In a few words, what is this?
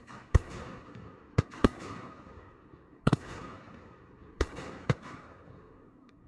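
fireworks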